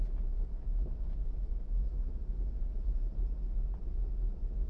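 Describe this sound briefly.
2017 Ford F-250's 6.7-litre Power Stroke V8 turbo-diesel driving the truck along a dirt track, heard from inside the cab as a steady low rumble mixed with tyre noise.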